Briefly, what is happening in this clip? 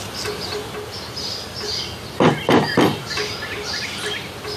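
Birds chirping over a steady background hiss.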